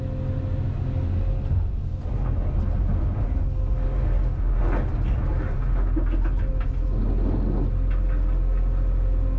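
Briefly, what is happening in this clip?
Cat 390F excavator heard from inside its cab: the diesel engine running steadily while the hydraulics swing the machine and drive the bucket into blasted rock, with several knocks and scrapes of rock against the bucket.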